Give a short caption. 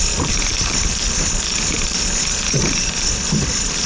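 Spinning reel whirring steadily while a hooked fish is played on a bent rod.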